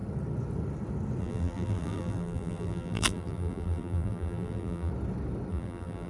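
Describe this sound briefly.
Steady low rumble of road traffic and a long freight train passing in the distance, broken by a couple of sharp clicks.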